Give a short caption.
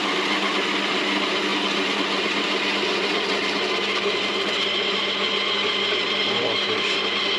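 Electric vegetable grater's motor running steadily as it shreds carrot, an even hum with no break.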